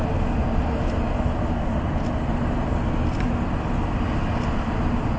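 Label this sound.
jet airliner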